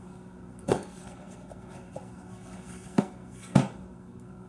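Three knocks of plastic slime tubs being handled and set down on a hard surface, one about a second in and two close together near the end, the last the loudest, over a steady low hum.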